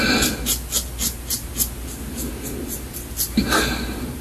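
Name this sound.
safety razor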